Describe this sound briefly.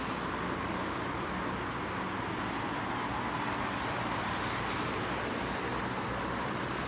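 Steady road traffic.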